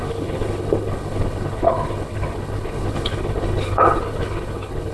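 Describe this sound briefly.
Wooden spatula knocking against a ceramic serving bowl and the cooking pan as cooked fish curry is spooned out: about seven separate clinks with a brief ring.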